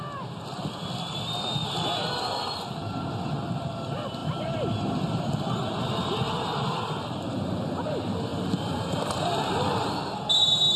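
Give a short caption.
Live sound from a football match in a stadium with no crowd.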